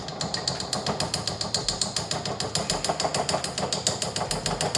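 Rapid, even clicking at a gas stove, about eight or nine sharp clicks a second and keeping on without a break, over a low steady hum.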